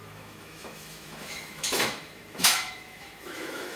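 A man dropping down off a thick-bar pull-up station after a set: two short, sharp sounds about two seconds in, the second louder.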